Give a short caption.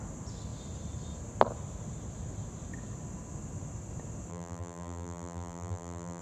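Steady high insect trill, typical of crickets, with faint intermittent chirps.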